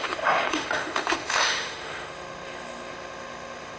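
A few small clicks and scrapes of a part being worked loose from inside an X-ray tube head, the sharpest click about one and a half seconds in.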